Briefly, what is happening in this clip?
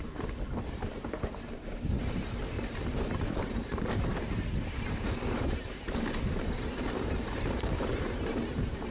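Mountain bike descending a dirt trail at speed: wind rushing over the microphone and tyres rumbling over the dirt, with frequent knocks and rattles from bumps.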